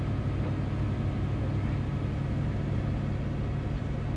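Classic car's engine running steadily, a low, even drone heard from inside the car.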